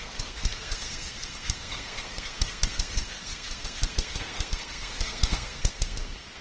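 A utensil stirring a thickening velouté sauce in a metal saucepan, giving irregular clicks and taps against the pan that stop about six seconds in. A light frying sizzle runs underneath.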